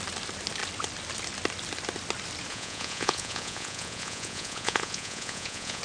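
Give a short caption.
Rain mixed with wet snow falling on a lake: a steady hiss of drops on the water, with many scattered, sharper drips throughout.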